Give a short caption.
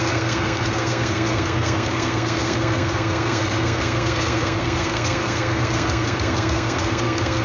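Fingertips lightly patting and pressing a round of puff-pastry dough flat on a marble counter, soft irregular pats, over a steady low hum.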